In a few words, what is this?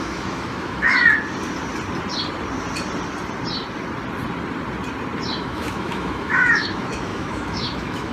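crow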